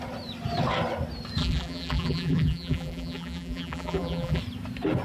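Small birds chirping in many short, falling notes, over a steady low hum. Dull knocks of logs being set onto a wooden trailer come through, with one sharp knock about one and a half seconds in.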